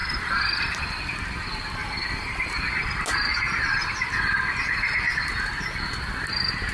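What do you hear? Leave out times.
Night chorus of frogs and insects, with a steady high chirping running under the frog calls.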